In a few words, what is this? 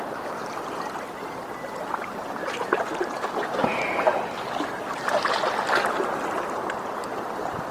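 waves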